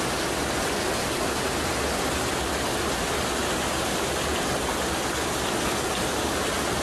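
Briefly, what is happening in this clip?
Heavy rain falling steadily onto a paved courtyard and splashing into standing water, with runoff pouring off the edge of an overhead roof.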